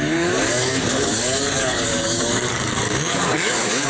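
Sport quad's engine revving up and down over and over as it spins in loose dirt. The pitch rises and falls about once a second, and faster near the end.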